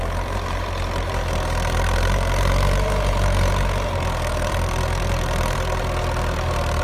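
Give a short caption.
1994 Belarus MTZ-82 tractor's four-cylinder diesel engine running steadily under load, pulling a three-furrow plough through hard, dry soil.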